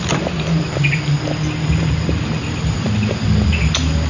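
A piece of raw green banana bitten with a sharp, crisp snap about three and a half seconds in, with a few faint clicks from handling the fruit over a steady low hum.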